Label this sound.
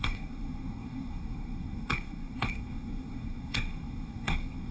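paintball marker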